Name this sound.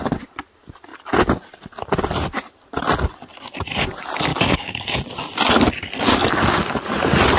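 fabric rustling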